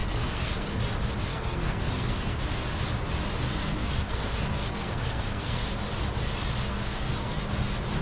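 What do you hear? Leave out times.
Sandpaper on a sanding block being rubbed by hand over cured Bondo body filler on a car's quarter panel, a rasping hiss of quick back-and-forth strokes.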